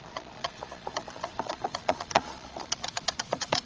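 Metal wire whisk beating a thick cornflour-and-water batter in a plastic bowl: quick, irregular clicks and taps of the wires against the bowl, coming faster near the end.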